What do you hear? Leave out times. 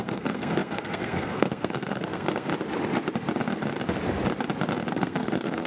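Daytime aerial fireworks going off overhead: shells bursting into white smoke and white crackling stars.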